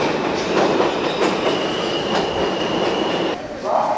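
New York City subway train pulling into the station, a loud steady rumble of wheels on rails. A high squeal joins it partway through and cuts off abruptly about three and a half seconds in.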